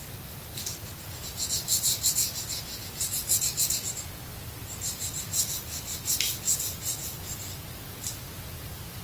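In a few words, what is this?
cardboard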